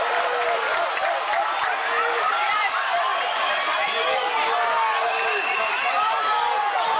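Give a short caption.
A crowd of football fans talking and calling out over one another, a steady din of many voices.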